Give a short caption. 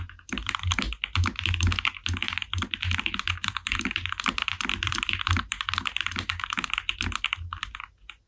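Kemove Snowfox DK61 mechanical keyboard being typed on quickly and continuously, a dense patter of keystrokes as a sound test.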